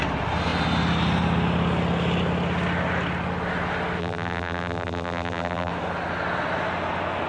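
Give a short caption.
Vehicles of a police escort procession passing on a wet highway: a steady engine drone over tyre hiss.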